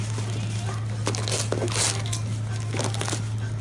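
A West Highland White Terrier ripping and crinkling wrapping paper off a present, a run of irregular rustles and short tears.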